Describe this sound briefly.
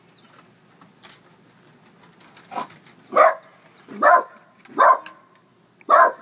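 A dog barking in short single barks.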